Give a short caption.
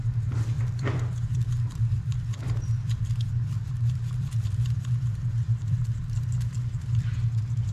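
A plastic seasoning shaker shaken over a metal sheet pan of fish fillets, a few soft, irregular rattling shakes, over a steady low hum.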